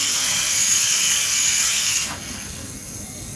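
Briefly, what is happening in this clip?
Pressurised gas venting at a cylinder filling head.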